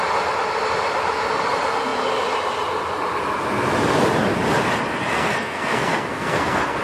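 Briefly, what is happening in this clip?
Electric multiple-unit trains passing close on adjacent tracks, a steady loud rumble with a humming tone from the running gear.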